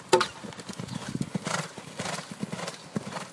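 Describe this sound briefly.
Hoofbeats of a horse cantering on a sand arena.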